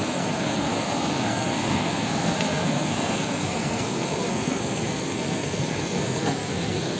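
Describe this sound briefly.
River water rushing steadily over rocks and small rapids, a continuous even roar.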